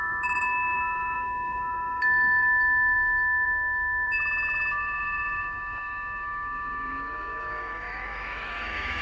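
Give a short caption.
Wind-chime-like ringing: several clear, high tones held and overlapping.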